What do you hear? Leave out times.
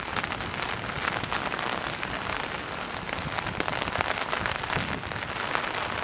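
Steady heavy rain, with drops striking an umbrella held just over the recorder.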